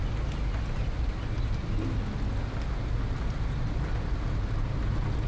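Steady light rain falling during a thunderstorm, with scattered drops ticking close to the microphones.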